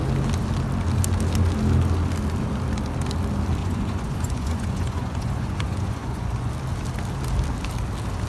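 Wood fire crackling, with scattered sharp snaps and pops over a steady low rumble.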